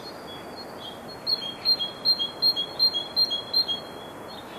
what midnight sounds like
Spring night with brids chirping in the forrest and a waterfall in the background. A little loud on the recording.
birds, night, Spring, waterfall